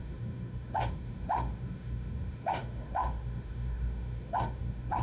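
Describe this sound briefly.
Bichon Frise talking in its sleep while dreaming.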